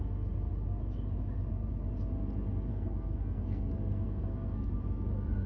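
MTR South Island Line S-Train pulling away from the platform, its traction motors giving a steady multi-tone whine over a low rumble as the train gathers speed.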